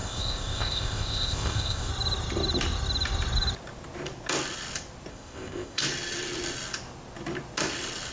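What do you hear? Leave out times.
Black rotary telephone being dialled: quiet ticking.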